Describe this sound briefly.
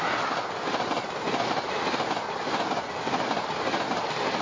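Intercity passenger train passing at speed: a rising rush as it closes in.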